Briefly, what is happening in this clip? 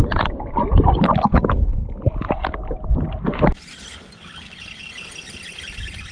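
Muffled water sloshing with many sharp knocks, heard through a camera held under the surface beside a pike being held in the water for release.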